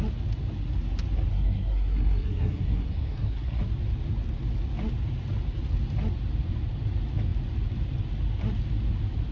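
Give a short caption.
Road noise heard inside a car driving on a rain-soaked freeway: a steady low rumble of tyres on wet pavement, with rain on the car.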